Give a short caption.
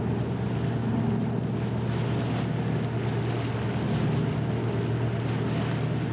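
Twin V-16 Detroit Diesel two-stroke engines of a converted torpedo-retriever boat running with a steady low drone as the boat moves slowly under way.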